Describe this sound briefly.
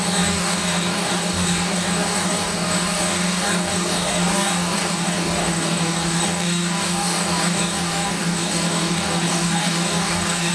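Motors and propellers of a DJI F450 quadcopter in flight, heard from the onboard camera.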